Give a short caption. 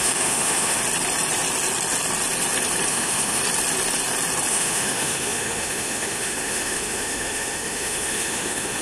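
Pigeon curry bubbling and sizzling in a stainless steel pot, a little water having just been added to the fried meat and masala to cook down.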